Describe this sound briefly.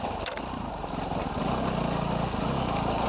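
Dirt bike engine running on a rocky woodland trail, the revs rising and falling with the throttle and easing off briefly a few times.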